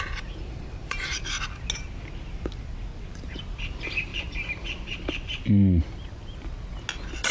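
Metal spoon clinking against a stainless steel camp bowl a few times as cooked chayote is scooped out, with birds chirping in the background around the middle. About five and a half seconds in comes a short falling "mm" from a person tasting the food, then a brief scrape near the end.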